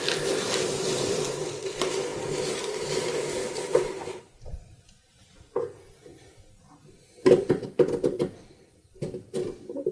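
Vistarama Mark II episcope being slid back across a surface: a steady scraping slide for about five seconds that stops suddenly, then scattered knocks and bumps as it is handled.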